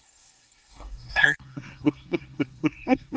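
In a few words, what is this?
dog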